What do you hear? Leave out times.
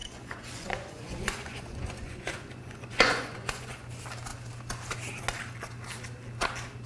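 A bicycle tyre being worked onto its rim by hand: the tyre bead rubbing and clicking against the rim, with a few sharper knocks.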